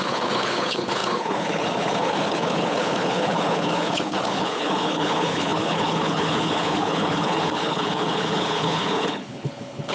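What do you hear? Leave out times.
Metal lathe running while its tool cuts a screw thread into a steel bar: a steady machine hum with cutting noise.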